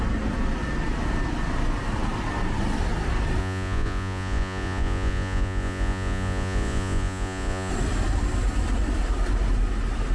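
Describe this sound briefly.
Steady city street noise: a continuous rumble of traffic, with people's voices mixed in.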